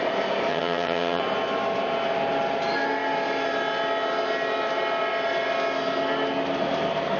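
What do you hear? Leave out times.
O gauge MTH model diesel locomotive running on the layout, its onboard sound system playing a steady diesel engine sound over the rolling of the train on the track.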